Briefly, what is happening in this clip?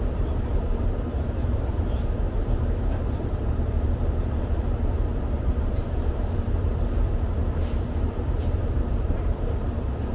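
Steady low rumble of a diesel train's underfloor engine, heard from inside the carriage as it draws up and stands at the platform.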